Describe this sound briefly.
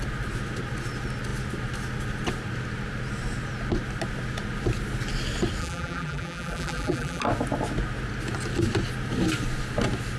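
A long screwdriver working a screw deep inside an electric kettle's plastic handle, giving scattered clicks and knocks of metal on plastic.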